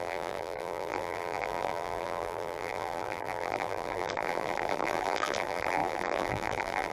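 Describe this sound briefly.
Bicycle rolling down a rough gravel track.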